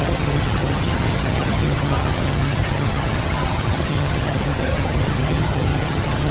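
Horseshoe Falls at Niagara roaring at close range: a steady, loud rush of falling water and churning river with a deep rumble underneath.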